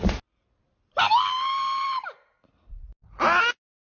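A harsh, noisy screech cuts off about half a second in, followed by a loud high-pitched scream held steady for about a second that drops in pitch as it ends. A second, shorter scream comes near the end.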